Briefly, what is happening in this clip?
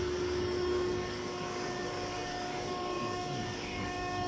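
Hydraulic press's pump and motor running, a steady whine made of several held tones that shift as the machine works.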